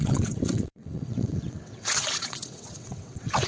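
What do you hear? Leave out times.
Water sloshing and splashing.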